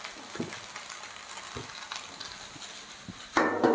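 Spaghetti sizzling in oil in a nonstick frying pan over a gas flame, the pasta-cooking water just added hissing as it boils off. About three and a half seconds in comes a brief, louder clatter.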